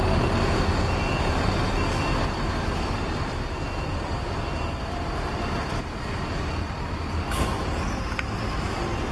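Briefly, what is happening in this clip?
Intercity coach's diesel engine running as the coach manoeuvres slowly at low speed.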